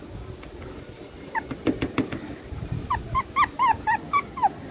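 Shih Tzu puppy whimpering in short, high yips. They come in a quick series of about four a second, starting a little past halfway.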